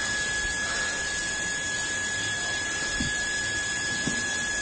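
Steady high-pitched hum, with three soft thuds in the second half as a small rug is rolled up by hand.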